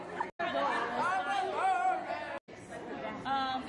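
Voices talking over the chatter of a party crowd in a large room, cut off twice by brief moments of silence.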